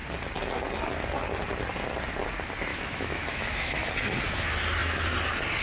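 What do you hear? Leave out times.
Steady rain falling on an umbrella overhead, a dense run of close drop hits over the even hiss of rain on wet pavement.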